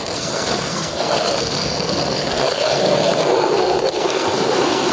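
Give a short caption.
Skateboard wheels rolling on rough asphalt.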